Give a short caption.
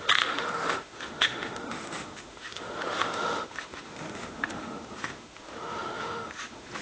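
Hand tin snips trimming a sheet-steel patch panel: a long series of short snipping clicks with pauses between runs.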